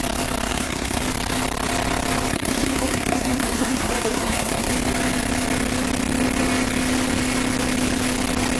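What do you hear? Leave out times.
Loud, steady helicopter cabin noise: the engine and rotor running, with a constant hum under a wide rushing noise.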